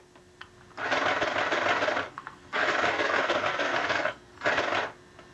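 Small portable sewing machine running in three short bursts, the second the longest and the last a brief one, each with a steady motor hum under the clatter of the needle mechanism.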